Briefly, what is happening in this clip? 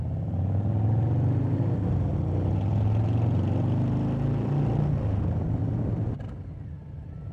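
Harley-Davidson V-twin motorcycle engines pulling away and accelerating.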